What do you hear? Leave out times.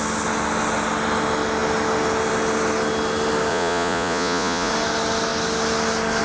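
Motoyama 135-bar electric high-pressure washer running steadily: its pump motor hums under the loud hiss of the water jet spraying onto a motorcycle.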